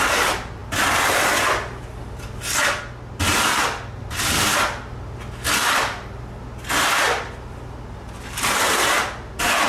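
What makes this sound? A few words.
trowel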